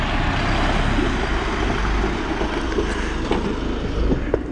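Mercedes-Benz Sprinter van driving past, a steady rumble of engine and road noise.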